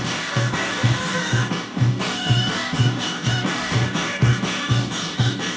Ensayo semanal de los Grallers de Sant Bartomeu.
St Bartomeu del Grau, Spain, 21 July